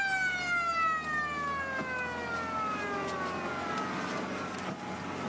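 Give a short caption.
Lada Niva VAZ-2121 climbing a dirt track off-road, heard from inside the cabin: engine and drivetrain run under load with road noise.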